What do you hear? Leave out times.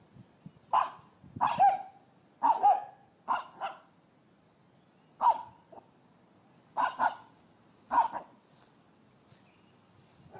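Young Staffordshire terrier puppy barking at a locust.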